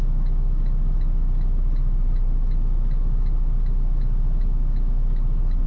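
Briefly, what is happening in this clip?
Semi truck's diesel engine idling steadily, heard from inside the cab as an even low rumble, with a faint regular ticking over it.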